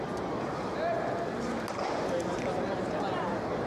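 Ballpark crowd chatter, with one sharp pop about one and a half seconds in: a pitched baseball smacking into the catcher's leather mitt.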